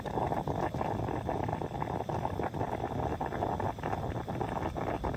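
Stainless steel stovetop coffee percolator perking on a camp stove: a steady bubbling gurgle with many small, irregular pops.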